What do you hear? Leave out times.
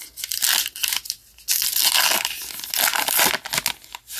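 A trading-card pack's wrapper being torn open and crinkled by hand. Faint rustles come first.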